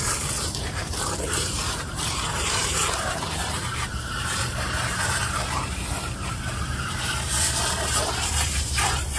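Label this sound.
aerosol spray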